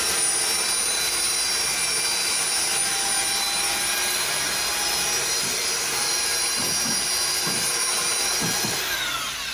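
Ridgid belt sander running on a wooden board, sanding its face with a steady whine. About three-quarters of the way through it is switched off, and the whine falls in pitch and fades as the motor spins down.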